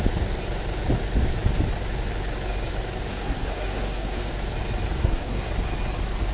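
Wind buffeting the microphone: a low, gusty rumble that swells and eases, stronger near the end.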